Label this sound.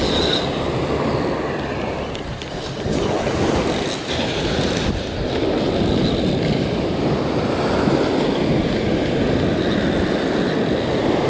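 ocean surf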